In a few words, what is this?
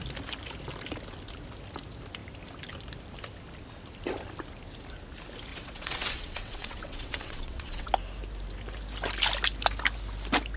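water splashing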